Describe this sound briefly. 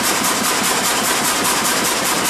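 Vertical log frame saw with several reciprocating blades cutting a log. It makes a loud, steady mechanical noise with a fast, even pulse.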